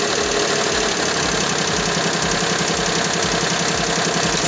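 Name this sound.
car engine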